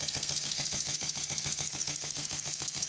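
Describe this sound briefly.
Stuart S50 single-cylinder model mill engine running steadily on compressed air at about 5 psi: a fast, even beat of exhaust pulses over a hiss of escaping air.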